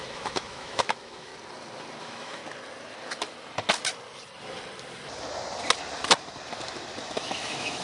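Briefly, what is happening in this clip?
Skateboard wheels rolling on concrete with about ten sharp clacks spread through, from boards popping, trucks hitting ledges and landings.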